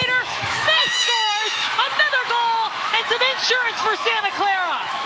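Excited high-pitched voices shouting and cheering over a goal, several overlapping at once.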